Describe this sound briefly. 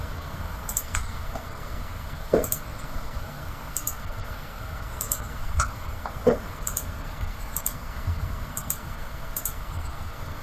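Computer mouse and keyboard clicks while editing in 3D software.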